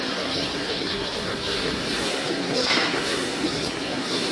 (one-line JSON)
{"title": "Gottfried-Keller-Strasse, Zürich, Switzerland - Park Stadelhofen", "date": "2020-03-23 12:39:00", "description": "Recorded in ambisonic B Format on a Twirling 720 Lite mic and Samsung S9 android smartphone, downmixed into binaural", "latitude": "47.37", "longitude": "8.55", "altitude": "413", "timezone": "Europe/Zurich"}